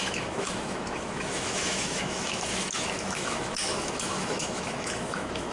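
A person chewing pork belly close to the microphone, with irregular wet mouth clicks and smacks; the loudest click comes about three and a half seconds in. The meat is tough and chewy from having gone cold.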